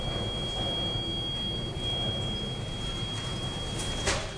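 Storm wind and heavy seas against a large cargo ship: a steady low rumble with a thin, steady high whistle over it, and a sharp knock about three and a half seconds in.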